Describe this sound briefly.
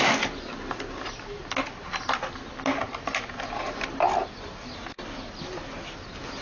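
A cardboard box and a plastic trail camera case being handled.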